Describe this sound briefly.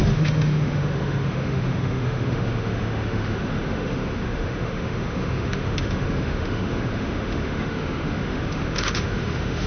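Land Rover heard from inside the cabin, creeping down a snowy lane with its engine running steadily.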